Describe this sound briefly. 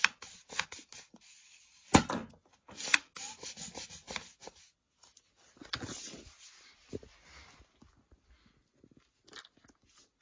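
Plastic air-pump toy ball gun being handled, pumped and loaded: a long run of plastic clicks, clacks and scrapes, with a few sharp pops.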